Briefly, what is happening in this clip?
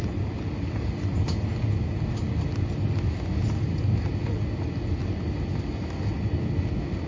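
Cabin noise of an Airbus A321-232 taxiing: a steady low rumble from its IAE V2500 engines at taxi thrust and the rolling airframe, with a faint steady high whine.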